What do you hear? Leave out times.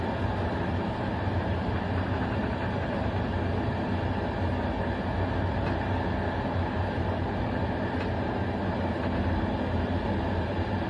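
Steady running noise of a passenger train coach at speed: wheels rolling on the rails and the coach body rumbling.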